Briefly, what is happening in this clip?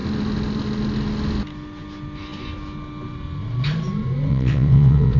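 City bus heard from inside while riding: its drivetrain whine falls as it slows.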